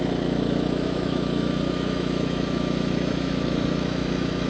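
Steady low engine drone with a faint high tone, even and unchanging throughout.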